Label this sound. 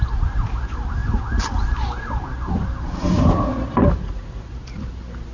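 siren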